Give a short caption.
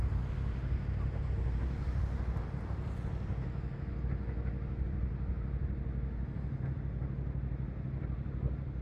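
Outdoor street noise: a steady low rumble of road traffic.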